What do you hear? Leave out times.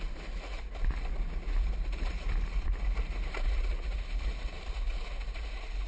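Snowboard sliding and scraping over wet spring snow.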